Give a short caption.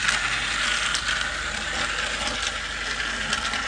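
Motorized toy racing track running, its small plastic cars driven around the loop by a geared mechanism with a steady mechanical whirr.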